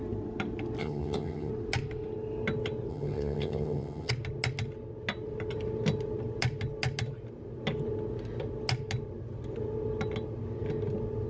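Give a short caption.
Click-type torque wrench tightening wheel lug nuts.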